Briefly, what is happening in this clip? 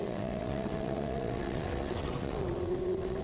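KTM X-Bow's turbocharged Audi 2.0-litre four-cylinder at full throttle, heard from the open cockpit.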